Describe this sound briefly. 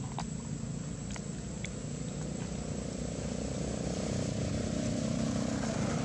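A motor vehicle passing by.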